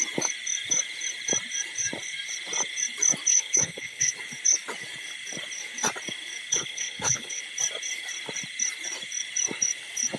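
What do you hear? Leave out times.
Night chorus of crickets and other insects.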